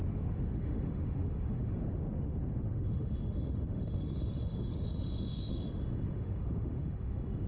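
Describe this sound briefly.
Riding a Honda scooter through street traffic: a steady low rumble of wind on the microphone mixed with the scooter's engine running and other motorbikes nearby.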